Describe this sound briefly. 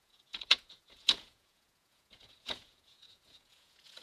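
Badger digging and scrabbling under a wooden fence: crackly scratching and rustling of soil and dry leaves.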